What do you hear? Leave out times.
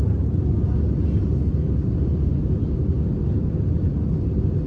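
Steady low rumble inside the cabin of an Airbus A320-214 in flight: its CFM56 turbofan engines and the rush of air over the fuselage, heard from a window seat.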